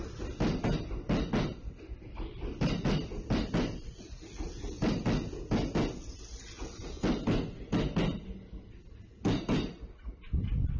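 Kintetsu 50000-series Shimakaze limited express running through a station: its wheels clack over the rail joints in groups of about four sharp beats, one group every two seconds or so as each car's bogies cross, over a steady low rumble. The last clacks come just before nine and a half seconds in, then only the rumble is left.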